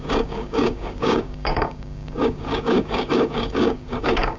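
Handsaw sawing through a wooden table leg in quick back-and-forth strokes, about two a second, with a short break partway through and a couple of sharper, clicking strokes.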